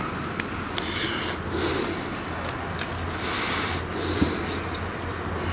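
Heavy breathing through the nose: a run of sniffs and exhales roughly once a second over a low steady hum.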